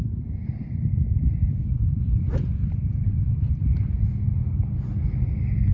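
Steady low rumble of wind buffeting the microphone, with one faint click about two seconds in.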